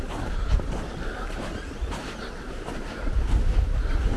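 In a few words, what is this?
outdoor ambience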